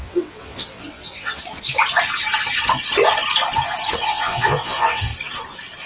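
Water running into a measuring jug, splashing and trickling, as about a liter is measured out; it starts about half a second in and tails off near the end.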